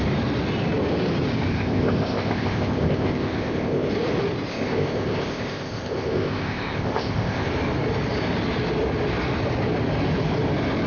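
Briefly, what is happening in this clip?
Double-stack intermodal container train's well cars rolling past: a loud, steady rumble of steel wheels on the rails, with short high-pitched wheel squeals breaking in several times.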